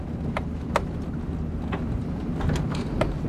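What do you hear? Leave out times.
A four-wheel-drive car's engine running steadily under load as it climbs a rocky dirt track in four-wheel drive, towing a trailer, with scattered sharp clicks and knocks.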